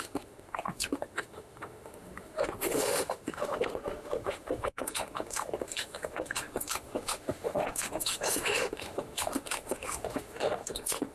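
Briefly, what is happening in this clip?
Close-miked eating of black bean sauce noodles and soft braised eggs: steady wet chewing and mouth clicks, broken by a few louder slurps.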